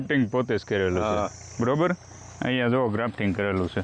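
A man talking, in short phrases with brief pauses, over a steady high chirring of insects, likely crickets, in the background.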